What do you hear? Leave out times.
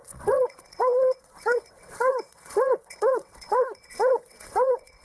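Spanish hound (sabueso español) baying as it works a wild boar's scent trail.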